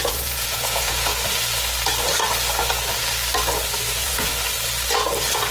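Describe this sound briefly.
Chopped okra and onions frying with a steady sizzle in an aluminium pot, while a metal ladle scrapes and clicks against the pot as the okra is tipped in and stirred.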